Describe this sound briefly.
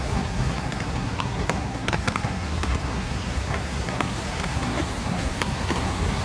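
Street traffic passing on a rain-wet road: vehicles go by one after another, each swelling in a hiss of tyres over a steady low engine rumble.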